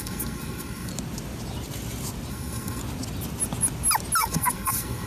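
Patterdale terrier puppy whimpering: several short, high whines a little past halfway through, over a low steady rumble.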